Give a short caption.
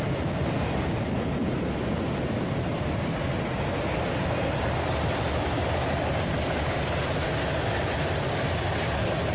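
Freight train of covered hoppers and boxcars rolling past, a steady, even noise of wheels on the rails with no single loud event.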